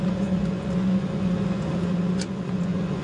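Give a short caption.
Inside the cabin of an Embraer E-190 taxiing, with its twin GE CF34-10E turbofans at low taxi power: a steady low drone with a fainter higher tone above it and a wash of cabin air noise.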